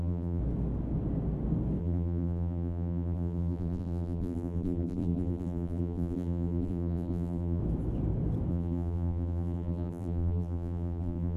Muhlenberg College Hillel, West Chew Street, Allentown, PA, USA - Century Arch
You can hear sounds around the microphone, including the Muhlenberg toll bounce off the Century arch in a unique way. We also hear leaves scratching against the ground due to the wind.